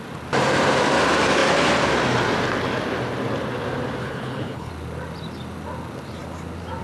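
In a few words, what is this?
car engine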